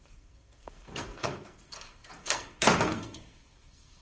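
A few light knocks and thuds, then a door shutting with a loud bang about three seconds in.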